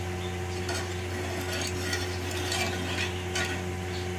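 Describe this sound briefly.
Steel ladle stirring and scooping rasam in a steel pot, with scattered clinks and scrapes of metal on metal and the liquid sloshing. A steady low hum runs underneath.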